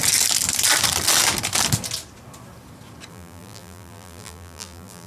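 Foil wrapper of a trading-card pack torn open and crinkled, in several rustling swells over about two seconds, then a few faint light clicks.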